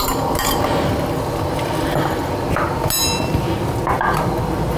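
Kitchen clatter: a scattering of light clicks and knocks of a ceramic bowl and utensils against a stainless steel pot, with one ringing clink about three seconds in, over a steady background hiss.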